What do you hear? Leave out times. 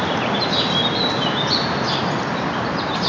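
Fountain water running in a steady wash.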